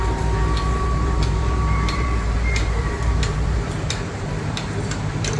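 German SBS wall clock with a Feintechnik 661 movement ticking steadily, about one tick every two-thirds of a second. The last ring of its bing-bong gong-rod strike fades out about half a second in.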